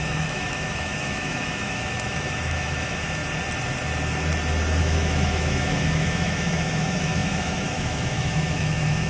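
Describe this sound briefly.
Electric heat gun running steadily, its fan blowing hot air with a thin whine, the nozzle held against whole fish to char them. A low rumble under it swells and fades several times.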